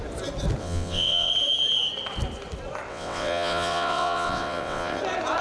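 A referee's whistle blown once, a steady shrill tone lasting about a second, starting a little over half a second in, with dull thumps of bodies on the mat around it.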